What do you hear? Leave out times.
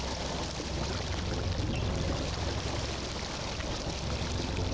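Sea water rushing and splashing along the side of a moving boat and through its churning wake, steady throughout, over a low steady hum of the boat's engine.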